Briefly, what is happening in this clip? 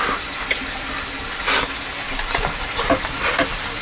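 Close-up eating sounds.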